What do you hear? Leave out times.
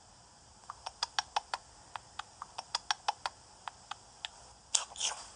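Small animal nibbling and gnawing.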